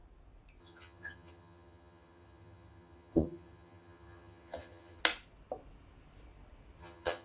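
Wet, rusty end-cutting pliers set down on a cloth towel with a dull thud about three and a half seconds in, followed by a few sharp clicks and taps, the loudest a little under five and a half seconds in.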